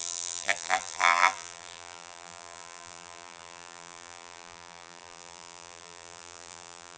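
Three short bursts of a man's voice about half a second in, an exclamation in reaction to the strong cigar. After that, quiet outdoor backyard air with faint insects chirping.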